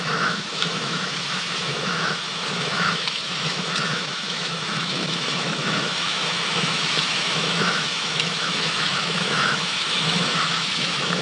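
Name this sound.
kayak paddling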